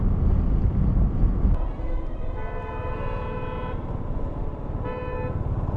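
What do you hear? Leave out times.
A vehicle horn honks in traffic.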